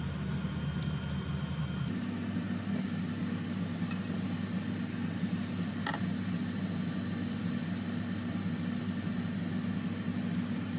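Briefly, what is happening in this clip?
Chopsticks stirring beef, potato and tomato in a stainless steel skillet, giving a few sharp clicks against the pan, over a steady low mechanical kitchen hum. The hum is the loudest thing throughout.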